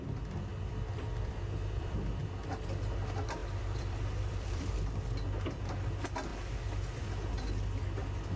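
Tiara 27 sportfishing boat's engine running steadily with a low hum, under a steady hiss, with a few sharp knocks.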